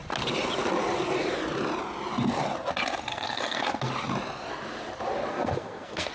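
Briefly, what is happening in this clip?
Skateboard wheels rolling on concrete, broken by several sharp clacks of the board popping and landing tricks.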